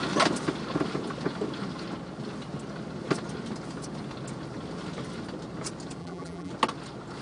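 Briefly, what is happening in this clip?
Off-road vehicle's engine running steadily at low trail speed, heard from inside the cab.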